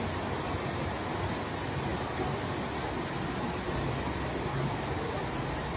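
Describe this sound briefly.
Forklift engine running at low speed as the truck inches forward, under a constant noisy rush.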